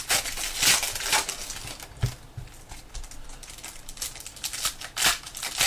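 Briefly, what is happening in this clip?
Trading card packs being handled and opened.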